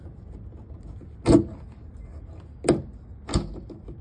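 Three sharp clicks, the first and loudest about one and a half seconds in, as the socket end of a trunk lift-support gas strut is worked by hand at its clip on the ball stud.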